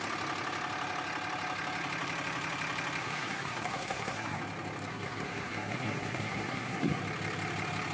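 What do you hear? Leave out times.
Dodge Ram 2500's 6.7-litre Cummins turbo diesel idling steadily through an aftermarket exhaust.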